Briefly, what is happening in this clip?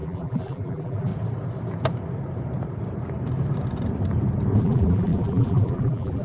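Engine and tyre noise heard inside a moving car's cabin.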